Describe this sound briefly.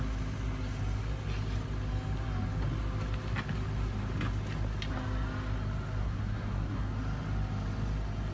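Hitachi crawler excavator's diesel engine running steadily as the machine digs and shifts soil, with a few sharp knocks scattered through.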